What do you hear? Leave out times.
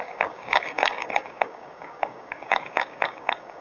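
Footsteps.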